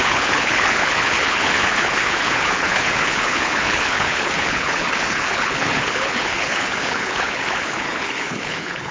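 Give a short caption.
The last sung chord of a children's choir dies away.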